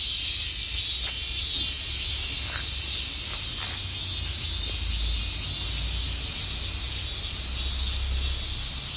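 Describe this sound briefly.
Steady, high-pitched chorus of insects shrilling without a break, with an uneven low rumble underneath.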